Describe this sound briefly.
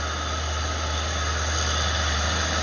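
Loaded Mercedes-Benz 3836 log truck's diesel engine pulling towards and past, growing louder as it comes closer.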